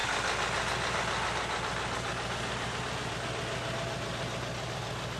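Scania V8 truck engine running steadily at low revs as the truck pulls its trailer slowly past at walking pace.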